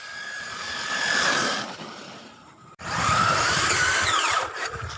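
Brushless electric motor of a 1/10 ZD Racing RC stadium truck whining as the truck drives on pavement, growing louder as it approaches. The sound cuts off abruptly, then the whine returns louder, with a higher whine falling in pitch near the end.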